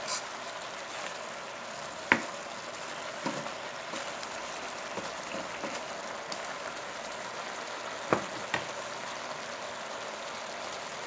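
Squash, squash blossoms and leaves sizzling steadily in a nonstick wok, with a few knocks of the stirring utensil against the pan; the two sharpest come about two and a half seconds in and just before eight and a half seconds in.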